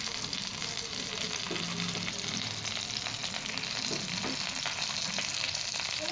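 Milkfish (bangus) frying in oil in a wok: a dense, steady sizzle of fine crackles.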